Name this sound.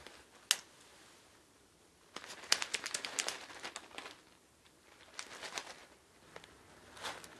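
plastic bag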